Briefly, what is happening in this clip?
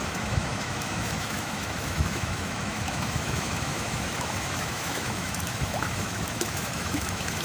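Gentle sea water lapping and sloshing against shoreline rocks, a steady low wash with wind rumbling on the microphone and a few faint ticks.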